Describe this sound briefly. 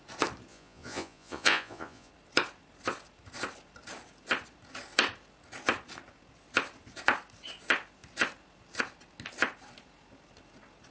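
Kitchen knife chopping raw pumpkin on a wooden cutting board.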